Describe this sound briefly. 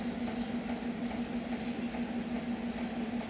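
Long passenger train of sleeper coaches rolling past on the rails, with a steady rumble and the clatter of wheels over the track.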